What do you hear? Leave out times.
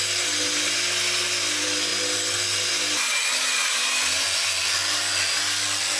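Cordless angle grinder with a sanding disc running steadily while sanding wooden plank doors: a continuous motor whine over the sound of the disc rubbing on the wood.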